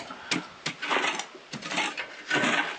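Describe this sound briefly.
Hand digging in dry, stony soil: shovels and a hoe biting and scraping into the ground in irregular strokes, with clattering strikes and scrapes between.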